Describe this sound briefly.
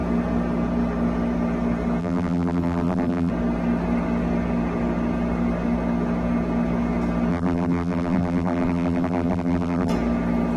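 Steady electrical hum: a low tone with fainter higher tones above it, unchanging throughout.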